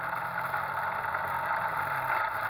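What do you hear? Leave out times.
Off-road side-by-side UTV engine running while driving.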